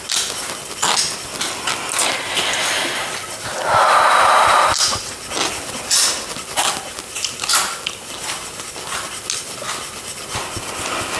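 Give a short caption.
A person chewing a crunchy snack loudly.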